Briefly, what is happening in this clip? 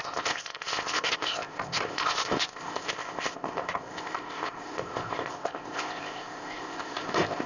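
Unboxing handling noise: plastic wrap and a plastic parts bag rustling and being peeled, with irregular clicks and knocks as metal drill-stand parts are lifted from the cardboard box and set down on a cutting mat.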